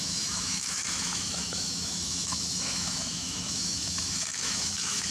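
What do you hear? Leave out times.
Outdoor ambience.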